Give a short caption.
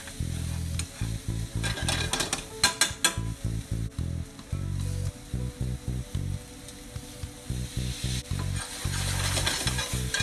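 Minced chicken and vegetables sizzling in a hot metal frying pan as a metal spatula stirs and scrapes through them, with sharper clinks of the spatula against the pan.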